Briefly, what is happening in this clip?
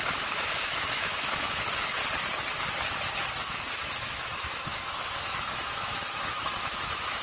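Triumph Tracer 900 GT motorcycle riding at highway speed: a steady rush of wind and road noise with the engine running underneath.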